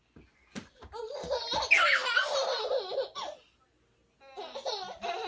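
Toddlers laughing and squealing in high-pitched bouts. The first bout starts about a second in, there is a short pause, and a second bout follows near the end.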